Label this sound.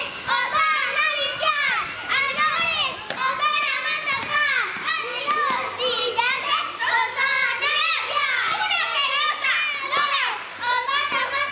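children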